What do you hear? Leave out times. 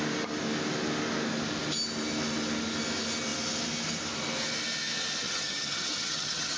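Multi-blade rip saw running at speed: a loud, steady whir of its motors and spinning saw blades.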